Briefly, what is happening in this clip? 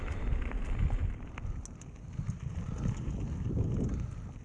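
Retro downhill mountain bike riding fast over a rough, leaf-covered dirt singletrack: a continuous, irregular rumble and clatter from the tyres, chain and frame over bumps and roots.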